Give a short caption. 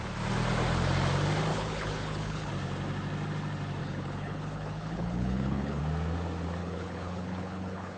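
1989 Mitsubishi Pajero's engine working through deep mud, its note rising and falling as the throttle is worked.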